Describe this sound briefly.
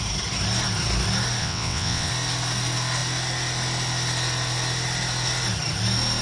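Corded jigsaw running and cutting through a wooden board.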